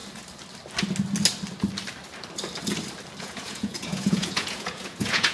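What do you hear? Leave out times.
A litter of six-week-old Labradoodle puppies eating dry kibble from a stainless steel pan: irregular crunching and clicking of kibble and pan, with paws shuffling on newspaper.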